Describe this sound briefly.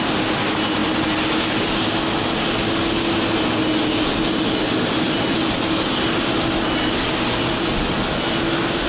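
Jet airliner engines running on the apron: a steady rushing whine, with a hum that slowly rises in pitch throughout.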